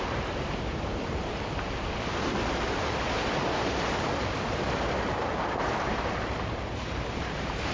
崁頂, Tamsui Dist., Taiwan - waves
at the seaside, Sound waves
Zoom H2n MS+XY
5 April 2016, ~18:00